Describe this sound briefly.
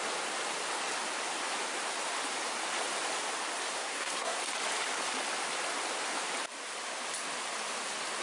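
Shallow forest stream rushing steadily over rocks, with a few short splashes and knocks as people wade through the water and strike at it with sticks.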